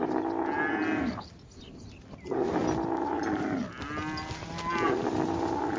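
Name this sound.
cow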